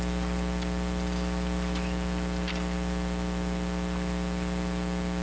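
Steady electrical mains hum in the sound system, with a few faint clicks.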